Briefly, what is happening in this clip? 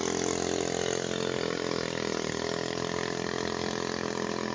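Small-engine longtail racing boat (ketinting) engine running hard at high, steady revs.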